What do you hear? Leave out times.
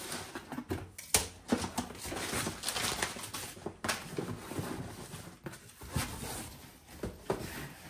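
Cardboard delivery boxes being unpacked: packing paper and cardboard flaps rustling and crinkling, with knocks and thunks as shoe boxes are lifted out and set down on a countertop.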